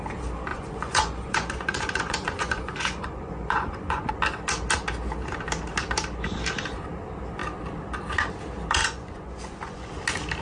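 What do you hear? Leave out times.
Irregular small clicks and taps of a screwdriver working screws out of a small air compressor's plastic housing, and of the plastic parts being handled.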